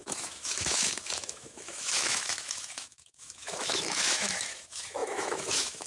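Footsteps crunching and rustling through dry fallen leaves and brush, several loud steps about a second apart.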